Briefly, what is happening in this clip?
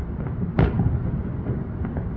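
Aerial fireworks display.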